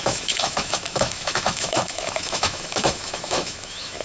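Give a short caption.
Glass jar being handled and its lid fitted: small scratching and rustling.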